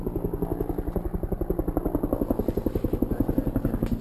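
An engine running steadily with a rapid, even throb.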